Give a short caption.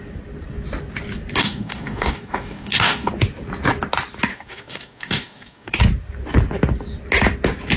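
Thin plastic protective film being pulled off a new smartphone, crinkling and tearing in irregular spurts with sharp clicks.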